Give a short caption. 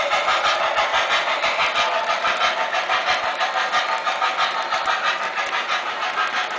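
A three-rail O gauge model freight train rolling past on its track, hauled by a model PRR I1 Decapod steam locomotive: a steady metallic running of wheels on the rails that slowly gets quieter as the train moves away.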